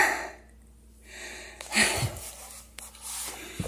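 A loud breathy sigh at the start, then quieter rustling and rubbing of a cloth towel wiping spilled water off the floor, with a brief louder swish about two seconds in.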